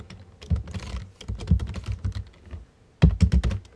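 Typing on a computer keyboard: irregular keystrokes, with a quick, louder run of keys about three seconds in.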